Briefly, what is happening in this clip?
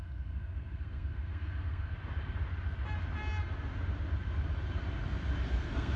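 Amtrak diesel passenger train led by a GE P42 Genesis locomotive approaching, its low rumble growing steadily louder.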